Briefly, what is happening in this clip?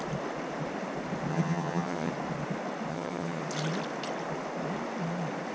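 Stream water running steadily.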